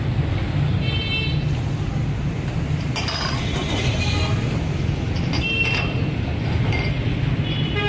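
Drinking glasses clinking against each other and a stainless-steel counter as syrup is poured and the glasses are moved, several separate short ringing clinks over a steady low background rumble.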